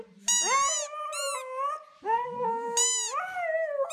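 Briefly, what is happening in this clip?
Siberian husky howling along in long, wavering, rising-and-falling notes to a rubber hamburger squeaky toy. The toy is squeezed again and again in short, sharp squeaks.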